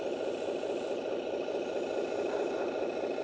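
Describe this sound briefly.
Engine sound of a radio-controlled 6x6 MAN dump truck: a steady running note.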